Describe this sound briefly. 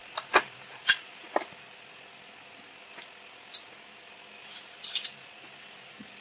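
Sharp plastic clicks and light clatter of a Mastech M266 clamp meter being handled while a 9-volt battery is fitted into its battery compartment.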